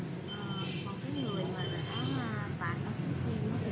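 Steady low rumble of street traffic under soft, quiet speech.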